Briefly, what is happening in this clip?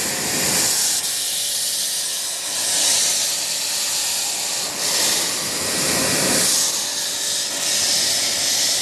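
High-pressure water jet from a pressure washer hissing steadily as it sprays across the condenser coil fins of a VRF outdoor air-conditioning unit, washing the coil clean. The hiss dips and swells as the jet moves over the coil.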